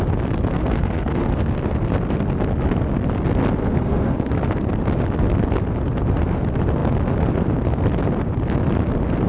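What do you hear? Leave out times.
Heavy, steady wind rush on an action camera's microphone on a Kawasaki sport motorcycle at highway speed, with the bike's engine and road noise mixed in underneath.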